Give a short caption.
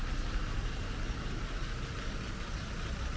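Street ambience made up of a steady low rumble of road traffic.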